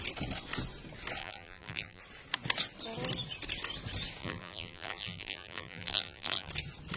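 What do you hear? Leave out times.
Scattered sharp clicks and rustles at an uneven pace, with faint low voices underneath.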